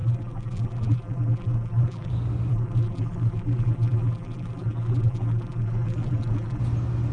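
A steady low hum, like a machine running, with a few faint high chirps now and then.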